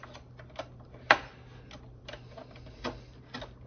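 Scattered sharp clicks and light knocks as a TP-Link TL-WN881ND PCIe WiFi card, with its metal bracket, is handled and pushed into a desktop motherboard's PCIe slot. One loud click comes about a second in, and a few softer ones follow later.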